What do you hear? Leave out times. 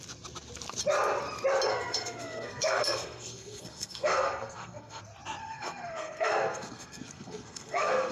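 Dogs barking over and over in quick clusters, mixed with a few longer calls that fall in pitch.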